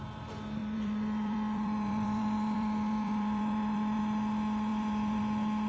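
Portable induction heater running under load with a steady electrical hum of a few fixed tones. The hum grows louder about half a second in as the power knob is turned up, because the power delivered to the copper tube was too low.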